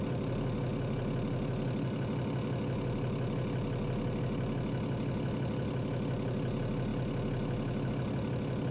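Yanmar 6LY3-ETP six-cylinder turbocharged marine diesel idling steadily, heard up close in the engine room, with a fast, even pulse and a constant whine on top. It is running freshly started after a transmission oil cooler replacement, while the engine is checked for leaks.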